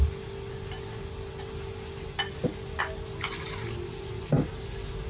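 Small wire whisk stirring thick tahini sauce in a ceramic bowl: a few light, uneven ticks of the wires against the bowl, then a louder knock about four and a half seconds in.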